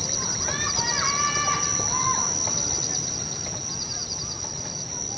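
Natural outdoor ambience. Insects keep up a steady high-pitched drone, with short trills repeating about once a second. A few bird calls come about a second in.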